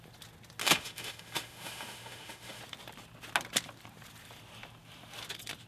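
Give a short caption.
Plastic sheeting crinkling and crackling as it is pulled off its roll, in irregular sharp snaps.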